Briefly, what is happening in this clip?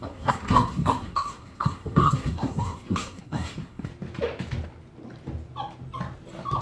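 Young puppies whimpering and yipping in a string of short, high cries.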